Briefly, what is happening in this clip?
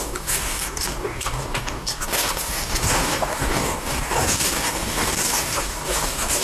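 Close-miked eating.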